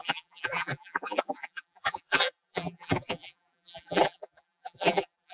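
Paper envelopes rustling and sliding against each other as they are shuffled and laid out by hand, in short irregular scrapes.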